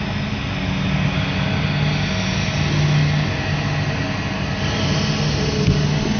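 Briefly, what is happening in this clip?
Steady low rumbling drone with a hiss over it.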